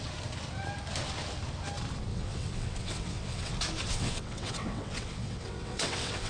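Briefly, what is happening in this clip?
Rambutan fruit clusters snapped off the tree by hand: scattered sharp snaps and leaf rustles.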